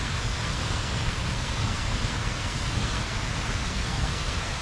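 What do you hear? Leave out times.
Steady rain falling.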